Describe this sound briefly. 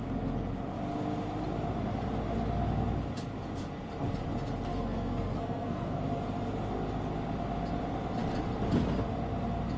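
Route bus running along the road, heard from inside the cabin: a steady engine and road rumble whose engine note rises and falls as the bus speeds up and slows.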